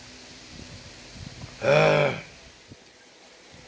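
A man's short vocal reaction while eating spicy sambal: one loud, drawn-out 'mmm'-like sound about two seconds in, rising then falling slightly in pitch, with a few faint chewing clicks around it.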